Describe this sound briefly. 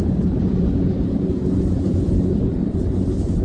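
Car engine and road noise heard from inside the cabin while driving: a steady low rumble.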